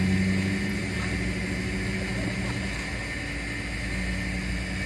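An engine running steadily at idle, a low hum that drops in level about a second in and carries on more quietly.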